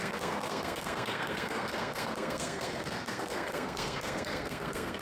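Audience applauding: many hands clapping in a dense patter, thinning and fading near the end.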